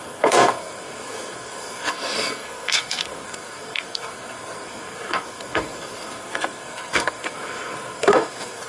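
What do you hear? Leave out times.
Scattered sharp clicks and light knocks of hands working a rubber top radiator hose and its metal spring clamp onto the radiator neck, at irregular intervals.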